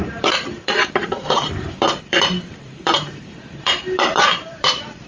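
A steel spoon scraping and knocking against a steel plate and a kadhai as cooked macaroni is pushed off the plate into the pan: about a dozen sharp clinks and clanks at irregular intervals.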